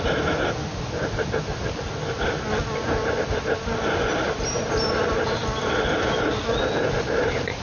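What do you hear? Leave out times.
A small flying insect buzzing close by, its buzz swelling and fading, with a few faint, short, high chirps.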